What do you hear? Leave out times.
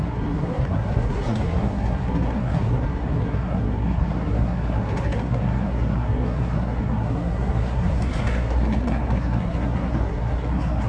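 Scania CN230UB Omnicity single-deck bus under way, heard from inside the passenger saloon: a steady diesel engine drone with road and tyre noise and a few light knocks from the body.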